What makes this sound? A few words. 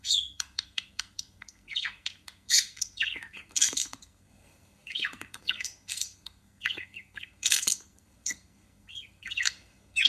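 budgie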